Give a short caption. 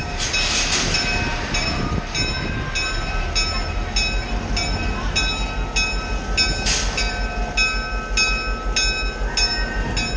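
EMD CF7 diesel locomotive rolling slowly close by, its engine running with a low rumble.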